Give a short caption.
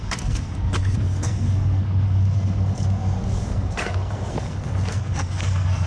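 Footsteps walking on an asphalt driveway coated with a thin layer of melting ice, each step a short crunch at an uneven pace.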